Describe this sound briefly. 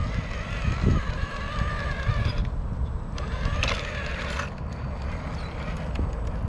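Electric drive motor and gear whine of an RC rock crawler (Vanquish VS410) climbing a steep rock face, the pitch wavering up and down with the throttle.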